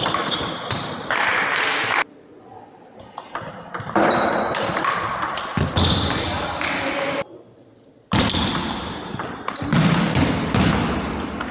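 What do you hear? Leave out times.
A plastic table tennis ball clicking sharply off bats and bouncing on the table in quick rallies, three stretches of rapid clicks that cut out abruptly between them, with short high squeaks mixed in.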